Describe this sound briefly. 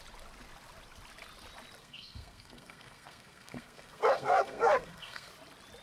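Outdoor nature ambience.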